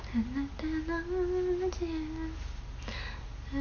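A young woman humming a slow tune quietly to herself, in held notes that dip and rise, with a short break shortly before the end.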